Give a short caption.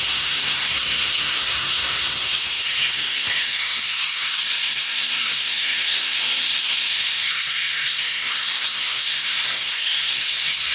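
Makita angle grinder with a cutoff wheel cutting through perforated decorative steel sheet.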